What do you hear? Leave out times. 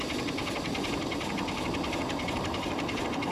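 7½-inch gauge live steam locomotive running with a steady hiss of steam, mixed with the rattling running noise of the miniature train on its track.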